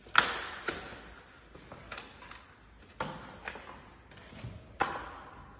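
Bicycle parts being handled during assembly: irregular sharp metallic clicks and knocks, each with a short ring, the loudest about half a second in and another strong one about five seconds in.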